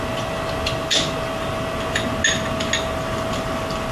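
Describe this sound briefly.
Sharp metallic clinks and taps of a machined steel collar being slid onto and test-fitted over a turned workpiece held in a lathe chuck. Several light clicks and three louder clinks.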